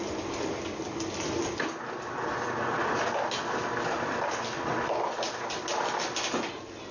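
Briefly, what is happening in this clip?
Kitchen clatter over a steady hum.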